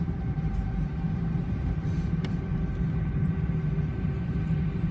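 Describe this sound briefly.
Cabin noise of an Airbus A320 taxiing with its jet engines at low thrust.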